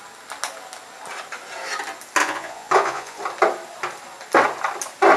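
Kitchen utensils clattering against a pot and dishes as food is dished out: a handful of sharp knocks and scrapes, the loudest two a little past halfway.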